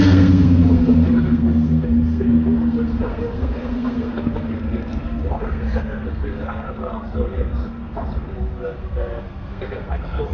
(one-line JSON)
{"title": "Silverstone Circuit, Towcester, UK - british motorcycle grand prix 2021 ... moto two ...", "date": "2021-08-27 10:55:00", "description": "moto two free practice one ... maggotts ... dpa 4060s to Zoom H5 ...", "latitude": "52.07", "longitude": "-1.01", "altitude": "158", "timezone": "Europe/London"}